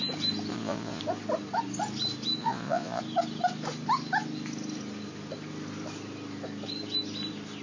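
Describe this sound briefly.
American Akita puppies whimpering in play, short high calls in scattered runs.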